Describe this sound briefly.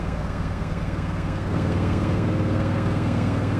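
2020 Harley-Davidson Sport Glide's Milwaukee-Eight V-twin running steadily through a Jekill & Hyde exhaust while under way.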